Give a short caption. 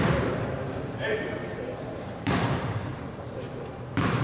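Basketball bouncing on a hardwood gym floor.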